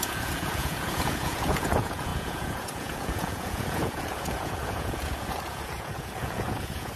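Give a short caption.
Motorbike engine running while riding along a dirt road, its pitch shifting up and down several times with speed, over a steady low rumble.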